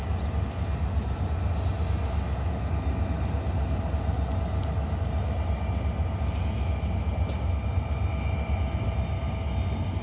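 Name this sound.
freight train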